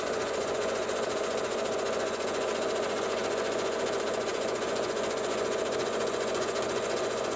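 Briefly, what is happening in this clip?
Electric sewing machine stitching through fabric and foundation paper, running in stretches.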